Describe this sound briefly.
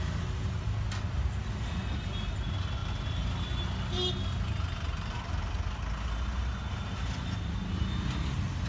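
Auto rickshaw's small engine running and its cabin rattling as it drives through city traffic, heard from inside the open cabin.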